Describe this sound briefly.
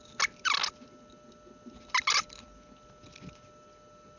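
Short papery crinkles and rustles from fingers working a small piece of self-adhesive cork and its paper backing: about eight brief crackles in small groups.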